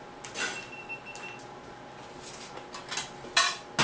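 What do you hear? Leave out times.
Ramen-shop kitchen clatter.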